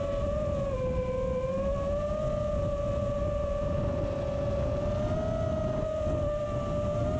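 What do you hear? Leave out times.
T-Motor Velox 1950 kV motors spinning Ethix P3 propellers on a 6S FPV quadcopter, a continuous whine whose pitch dips and rises as the throttle changes, over a rushing noise, heard through the quad's onboard GoPro.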